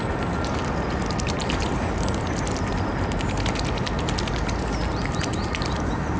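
Mute swans and mallards dabbling at floating feed pellets on the water's surface: many quick, irregular clicks and snaps of bills at the water, over a steady low rumble.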